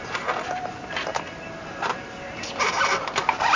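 Polystyrene foam packing tray squeaking and rubbing under the hands, with light clicks and rustling, getting busier in the last second or so.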